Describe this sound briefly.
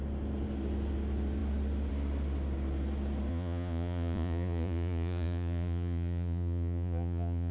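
A loud, steady low mechanical drone, engine-like, with a few faint steady tones above it.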